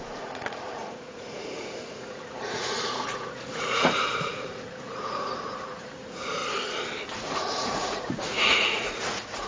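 A person breathing noisily through the nose close to the microphone, short sniffing breaths in and out about once a second, over a faint steady hum.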